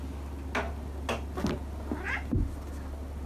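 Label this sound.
cat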